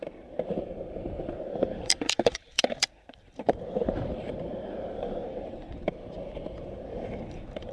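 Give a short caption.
Skateboard wheels rolling on a smooth concrete bowl.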